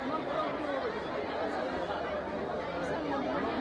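Speech and crowd chatter: many voices talking at once.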